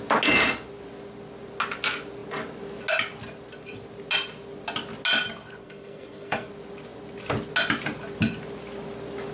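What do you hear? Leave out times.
Metal spoon clinking and scraping against a large glass measuring bowl while chicken strips are stirred through their marinade.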